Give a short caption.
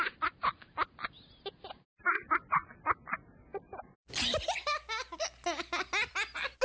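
Babies laughing in quick, repeated bursts.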